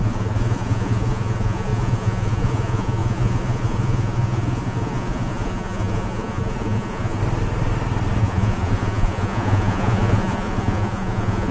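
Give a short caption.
Royal Enfield Bullet 500's single-cylinder engine running steadily under way, with a deep, even exhaust note.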